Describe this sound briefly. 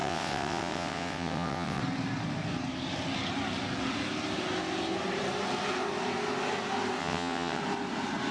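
A pack of late model stock cars racing around an oval. Their V8 engines run loudly and continuously, the pitch rising and falling in long sweeps as the cars lap the track.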